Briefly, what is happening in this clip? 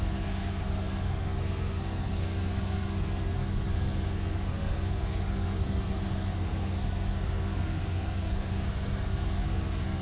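Steady machine-like hum: a low drone with several held tones over an even hiss.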